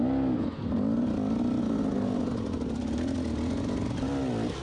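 Enduro dirt bike engine running hard, its pitch swinging up and down in quick throttle blips about half a second in and again near the end, with small wobbles in between.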